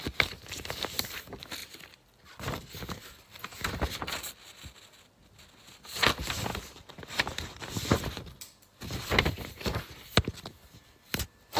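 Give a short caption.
Irregular rustling and crinkling, broken by many small knocks and taps, in uneven bursts.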